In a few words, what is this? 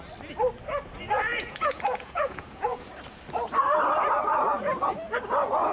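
dog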